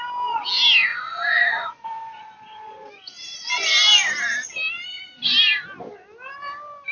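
Several hungry cats meowing for food, one call after another and some overlapping, the loudest about four seconds in.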